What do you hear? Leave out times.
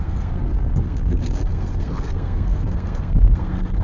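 Motorcycle riding at steady road speed.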